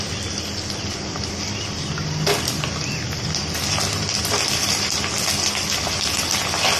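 Oil sizzling and crackling softly in a pan of frying onions and chillies as soaked chana dal is dropped in, with a few light clicks. The sizzle grows a little louder in the second half.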